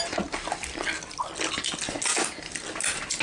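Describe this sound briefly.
Eating dal bhat by hand from metal plates: scattered short clicks and scrapes of fingers and rice against the plates, with sounds of chewing and licking fingers.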